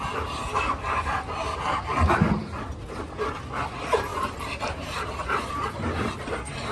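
A pack of dogs (golden retrievers, Labradors and a beagle) crowding close and panting as they jostle one another, with a somewhat louder moment about two seconds in.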